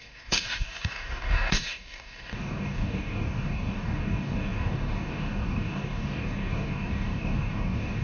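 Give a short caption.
Rifle shots fired at feral hogs in quick strings.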